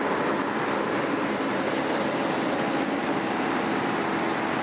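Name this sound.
balloon burner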